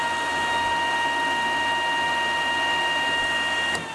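Grizzly G0891 helical-cutterhead planer running empty with a steady whine, its feed-roller chain drive now held in tension by a newly fitted idler pulley. About four seconds in it is switched off and the whine falls in pitch as it spins down.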